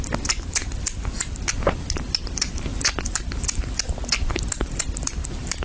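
A cat sucking milk from a feeding bottle's teat: a fast, irregular run of small clicks and smacks, about five or six a second.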